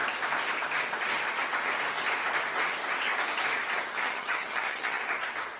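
Audience applauding: dense, steady clapping from many hands that starts to fade near the end.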